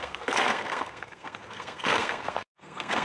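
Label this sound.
dry leaves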